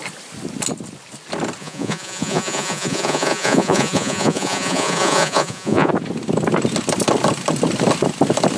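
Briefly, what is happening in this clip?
Sailing yacht's sheet winch being cranked with a winch handle, its ratchet clicking rapidly in long runs.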